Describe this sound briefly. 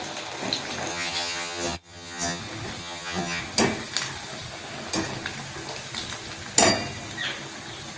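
Semolina dough balls deep-frying in oil in a metal wok, the oil sizzling steadily with bursts of crackling. A wire skimmer clinks and scrapes against the pan as the balls are turned and lifted out.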